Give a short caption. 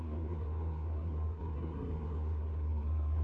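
Small two-stroke chainsaw engine, with an oversized carb, a ported muffler and no governor, running at high revs and pushing a go-kart at a steady pitch.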